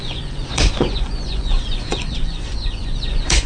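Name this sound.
chopping, poultry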